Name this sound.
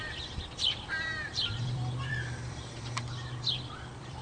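crow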